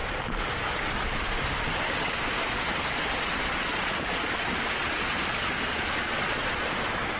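Small mountain stream splashing down a little cascade over boulders, a steady rush of water that grows louder midway and fades near the end.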